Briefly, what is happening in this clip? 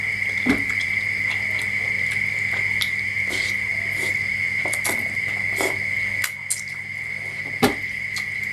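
A steady high-pitched whine runs throughout, with scattered short wet clicks and smacks of a person eating noodles by hand.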